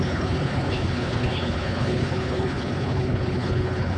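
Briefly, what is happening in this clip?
Hitachi 670 LCH excavator's diesel engine running steadily under work, with a constant hydraulic whine over the drone.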